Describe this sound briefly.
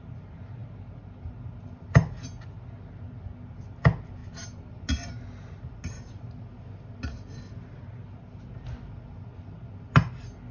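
Kitchen knife knocking against an end-grain wooden cutting board as cherry tomatoes are sliced: five sharp knocks spaced unevenly, with a few fainter clicks between them, over a steady low hum.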